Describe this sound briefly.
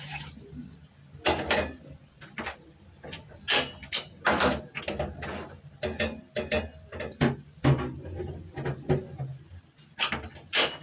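Kitchen handling at a sink: irregular sharp knocks and clinks of a metal bowl and other items being picked up and set down.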